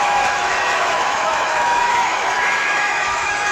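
Ice hockey arena crowd noise just after a goal: a steady murmur of the crowd with some applause and cheering, with faint steady tones underneath.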